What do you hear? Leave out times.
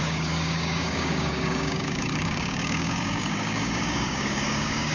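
Tractor diesel engines, one of them a Swaraj 855 FE's, running hard under full load as the two tractors pull against each other. The engine note holds steady.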